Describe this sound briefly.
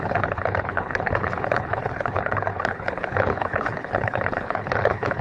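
Himoto 1:10 RC truck driving fast over grass and leaf litter, heard from a camera mounted on the truck: a dense rattle and crackle of the running gear and of twigs, leaves and grass hitting the chassis.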